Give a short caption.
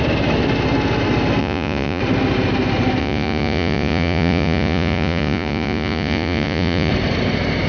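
2021 Harley-Davidson Street Bob 114's Milwaukee-Eight 114 V-twin engine running steadily while the bike is ridden.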